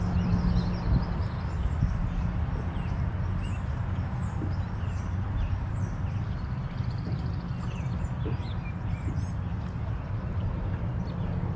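Several birds chirping and twittering, many short rising and falling notes, over a steady low hum that is most likely the bass boat's bow-mounted electric trolling motor, a little stronger near the start and again near the end.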